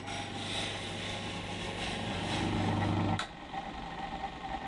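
Electric bench grinder running with a steady hum, a small steel skull coaster held against the spinning wheel giving a scratchy hiss that builds slightly. The sound cuts off abruptly with a click about three and a half seconds in.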